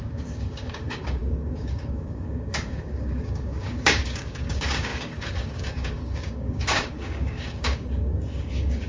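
Scattered light clicks and knocks as small metal screws and black metal bed-frame rails are handled and fitted together, over a steady low hum.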